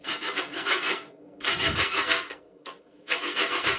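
A lemon rubbed up and down a metal box grater, zesting its peel: three scraping strokes of just under a second each, with a short scrape between the second and third.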